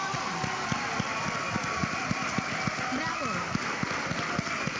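Audience applauding and cheering, steady clapping throughout with voices calling out over it.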